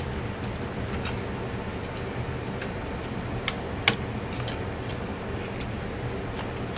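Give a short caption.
A handful of small, sharp clicks at irregular intervals.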